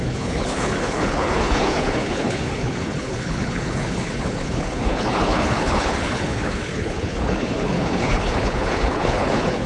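Small ocean waves lapping and breaking against the edge of a rocky reef shelf, a steady washing hiss, with wind buffeting the microphone.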